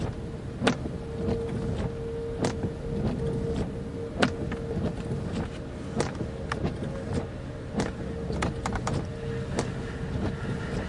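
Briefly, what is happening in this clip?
Inside a vehicle: a steady low rumble with a steady hum, with scattered sharp taps of raindrops hitting the windshield.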